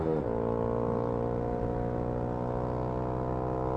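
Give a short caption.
Honda Grom MSX125's single-cylinder four-stroke engine through an aftermarket Anodizing Racing exhaust, pulling hard under acceleration.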